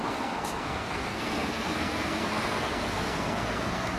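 A canvas-covered military cargo truck driving past on a gravel road, its engine running steadily under the noise of tyres and road. The low rumble gets heavier near the end as the truck's rear passes close by.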